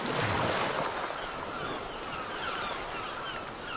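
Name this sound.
ocean waves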